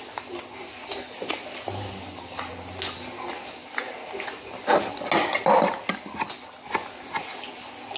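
Table-eating sounds: chewing and scattered small clicks and knocks of hands and fried chicken against plastic bowls, with a louder clatter of the bowls about five seconds in.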